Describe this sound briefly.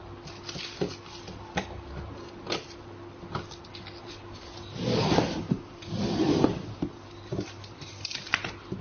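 Clear plastic stretch wrap crinkling and tearing as it is pulled off an aluminium-framed flight case, with sharp clicks from the case's metal latches.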